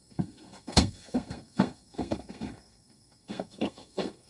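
Irregular clunks, knocks and rustles of stored objects being handled and shifted while rummaging through cabinets and boxes, with the sharpest knock about a second in.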